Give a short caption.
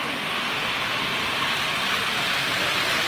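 OO gauge model trains running on the layout's track: a steady rushing whirr of wheels on rail and small motors, growing slightly louder as the train nears.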